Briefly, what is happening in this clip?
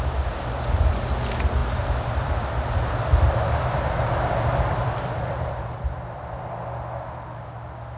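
Steady high-pitched insect chirring, with an uneven low rumble of microphone handling underneath.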